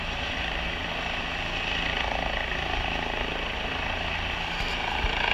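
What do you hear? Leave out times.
Helicopter flying low overhead, a steady rotor and engine noise that swells and eases a little as it passes.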